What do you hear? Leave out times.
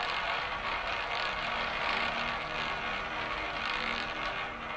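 A roulette ball rolling around the track of a spinning roulette wheel, a steady whirring rattle.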